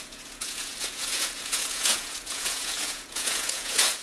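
Wrapping crinkling and rustling in irregular bursts as a small gift is unwrapped by hand, with a few louder crackles along the way.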